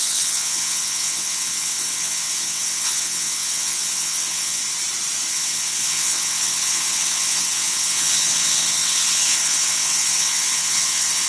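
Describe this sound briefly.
Large vertical band saw running and ripping a log lengthwise: a steady high hiss of the blade in the wood, swelling louder in stretches.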